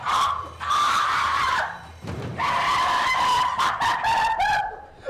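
A young man screaming in several long, loud, high yells with short breaks between them.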